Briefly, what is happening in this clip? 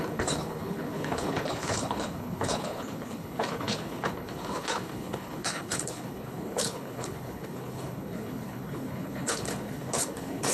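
Scattered metallic clicks and clinks of screws and hand tools being handled on a refrigerator's sheet-metal top as its handle hardware is unscrewed.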